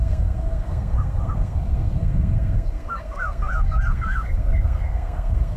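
Birds calling in short notes that rise and fall, a few scattered ones and then a quick run of about five near the middle, over a steady low rumble.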